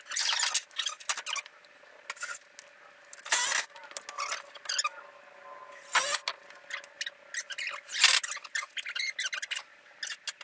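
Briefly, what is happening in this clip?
Wooden boards being slid and set down on a concrete floor: a run of sharp scrapes, squeaks and knocks.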